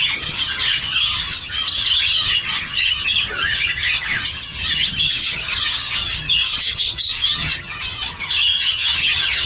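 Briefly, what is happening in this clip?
A room full of small cage birds chirping and chattering nonstop, many high short calls overlapping into a dense chorus.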